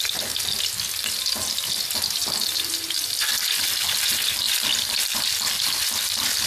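Spoonfuls of minced-meat patty mixture frying in hot fat in a pan: a steady sizzle that grows louder about three and a half seconds in, with light ticks and taps of a spoon.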